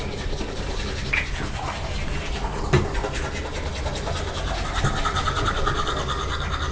haus waldfrieden, alf - tooth brushes, guest room, haus waldfrieden, alf
recorded may 31, 2008 - project: "hasenbrot - a private sound diary"